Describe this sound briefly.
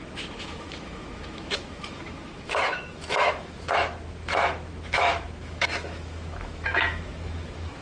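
Kitchen knife cutting a green bell pepper on a wooden cutting board. Scattered cuts and knocks of the blade on the board come first.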